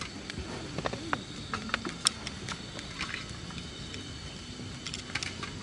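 Scattered light clicks and taps of small objects being handled, over a faint steady high-pitched chirring.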